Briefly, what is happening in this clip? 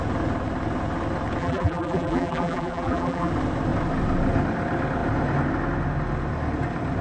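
Hino SDG-HX9JLCE (Poncho) small city bus running along its route, its diesel engine giving a steady hum.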